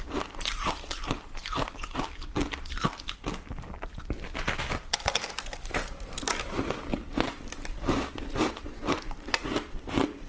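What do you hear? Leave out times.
Close-miked biting and chewing of a block of frozen shaved ice coated in milk powder: a steady run of crisp crunches as the ice is bitten off and ground between the teeth.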